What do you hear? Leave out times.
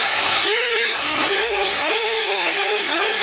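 Small nitro (glow-fuel) engine of a radio-controlled car, revving up and down over and over as the car accelerates and brakes, with one longer steady high run before the pitch drops sharply.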